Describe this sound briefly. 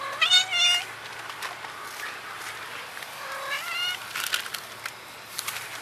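Domestic cats meowing.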